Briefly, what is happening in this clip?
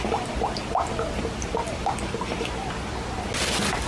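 Wood glue and water being stirred by hand in a plastic bowl: a run of small liquid plops and drips.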